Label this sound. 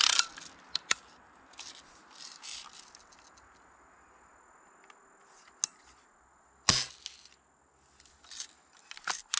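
air rifle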